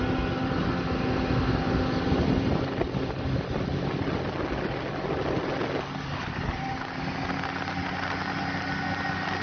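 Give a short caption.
Snowmobile engine running steadily under way, heard from the rider's seat, with the hum of the engine's tone holding level throughout over a hiss of track and snow noise.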